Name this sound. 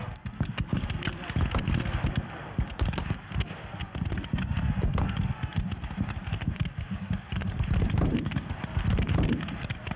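musket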